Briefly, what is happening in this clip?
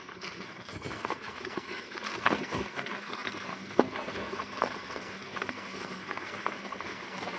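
Electric unicycle ridden over a rough, stony trail: a steady crackling, rattling noise of the tyre rolling over gravel and dirt, with frequent small knocks and clicks from the bumps.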